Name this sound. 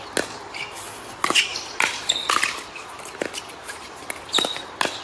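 pickleball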